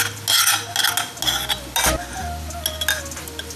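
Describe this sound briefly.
A steel spoon scraping and clinking against a stainless steel pressure cooker pot while scooping out soaked rice palada.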